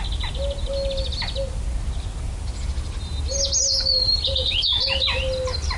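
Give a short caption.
Birdsong ambience.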